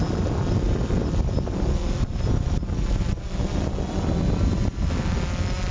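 DJI Phantom quadcopter's four brushless motors and propellers buzzing loudly in flight, heard from the GoPro mounted on the drone itself. The sound is steady, with a few brief dips.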